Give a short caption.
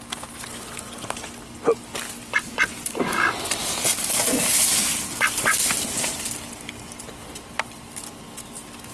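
Pekin ducks quacking in short runs of calls while foraging, with bursts of rustling noise in between.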